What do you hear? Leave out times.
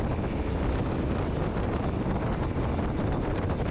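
Yamaha Ténéré 700's parallel-twin engine running at road speed, mixed with steady wind noise on the microphone.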